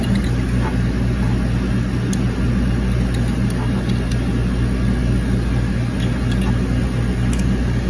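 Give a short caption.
Steady low room hum with a light hiss, and a few faint clicks as a small plastic-and-metal diecast model truck is handled.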